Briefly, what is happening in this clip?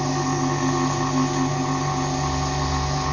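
Airbrush spraying paint.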